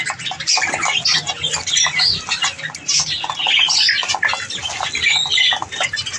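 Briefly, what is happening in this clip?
A flock of small aviary birds, zebra finches and budgerigars, chirping and calling over one another in short, dense bursts. Many quick clicks run through it, from the birds pecking seed.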